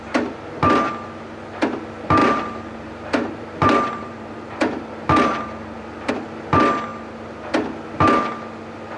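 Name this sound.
pile driver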